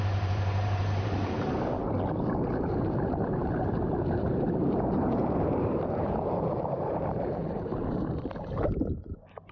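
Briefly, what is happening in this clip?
The catamaran's two engines running at a steady drone under motor, with water rushing past.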